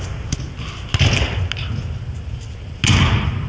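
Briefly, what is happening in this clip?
A football (soccer ball) kicked back and forth in one-touch passes and controlled on first touch.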